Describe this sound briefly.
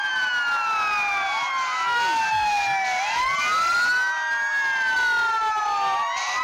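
Several fire engine sirens wailing at once, their slow rising and falling wails overlapping out of step as a column of fire trucks drives past.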